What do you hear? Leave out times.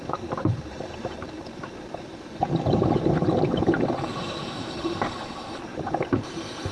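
A scuba diver's regulator breathing underwater.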